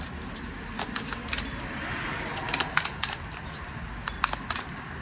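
Tarot deck being shuffled by hand: a scatter of light, irregular card clicks and snaps.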